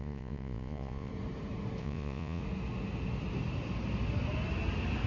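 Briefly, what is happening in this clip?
A Kawasaki M8 electric multiple unit train approaching along the track.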